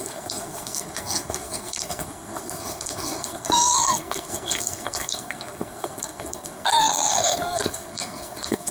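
Newborn Don Sphynx kittens crying twice with thin, high mews, the second longer and falling in pitch, over faint wet clicks and smacks of the mother cat licking them.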